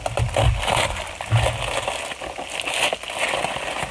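A plastic-wrapped package being handled: several knocks and thumps with crinkling plastic in the first two seconds, then fainter rustling.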